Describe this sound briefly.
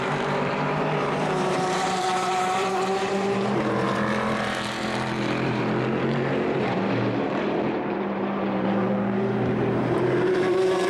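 Several endurance race cars' engines running hard, out of sight. Their overlapping pitches keep rising and falling as the cars accelerate and lift through the corners.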